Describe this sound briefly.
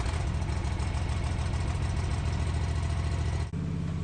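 Toro TimeCutter 75750 zero-turn riding mower's engine running.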